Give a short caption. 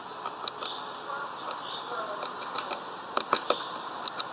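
Great tit hammering a black sunflower seed open with its bill against a wooden perch.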